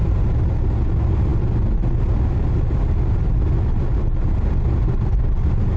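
Steady low drone of engine and road noise inside the cabin of a Daewoo Rezzo LPG minivan cruising at highway speed.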